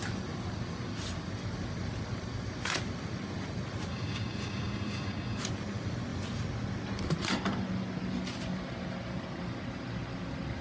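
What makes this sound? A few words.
hum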